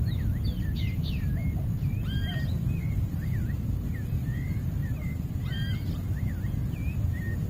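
Birds calling in the background, short whistled notes that swoop up and down, the same phrase coming back every few seconds, over a steady low rumble.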